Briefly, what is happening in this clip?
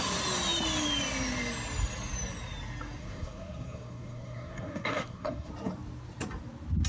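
Domestic canister vacuum cleaner providing the suction for a homemade paving-slab lifter.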